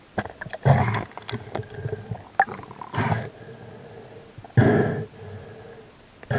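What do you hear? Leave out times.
Water sounds from a camera held underwater in a river.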